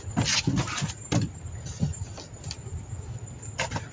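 A few sharp knocks and scrapes of a caught fish being handled in a small boat, over the steady high-pitched drone of night insects.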